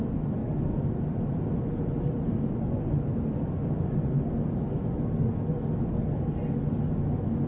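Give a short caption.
Steady airliner cabin noise at cruise, heard from a window seat beside the wing-mounted turbofan: an even, mostly low rumble and hiss of engine and airflow, with a few faint clicks.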